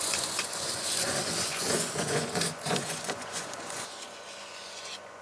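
Adze hollowing out a wooden dugout canoe: a quick run of sharp strikes into the wood, then rougher chipping and scraping that fades about three and a half seconds in.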